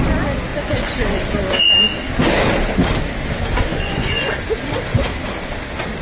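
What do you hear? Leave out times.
A boat's engine running with a steady low hum under passengers' background chatter.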